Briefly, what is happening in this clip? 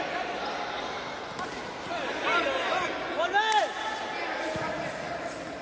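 Players and spectators shouting across a large, echoing sports hall, with the occasional thud of a futsal ball being kicked and bouncing on the concrete court.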